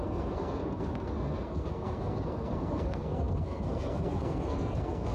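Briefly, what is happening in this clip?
Maxwell Waltzer running at speed, heard from inside a spinning car: a steady heavy rumble of the cars rolling round the track, with a light clatter.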